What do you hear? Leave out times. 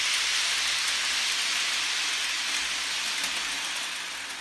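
Model trains rolling along sectional track: a steady hissing rattle of small wheels and motors that swells as the trains pass close and fades as they move off.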